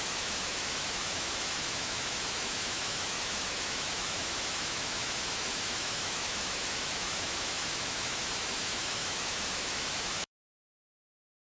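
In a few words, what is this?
static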